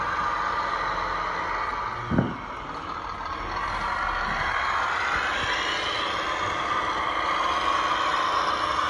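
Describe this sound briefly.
Radio-controlled scale model vehicle's electric motor and gearbox whining steadily.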